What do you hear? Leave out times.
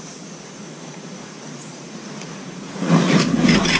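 A faint, steady insect buzz.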